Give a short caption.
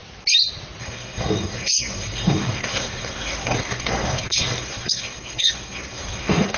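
A flock of lovebirds chattering: loud bursts of high shrill chirps and shrieks.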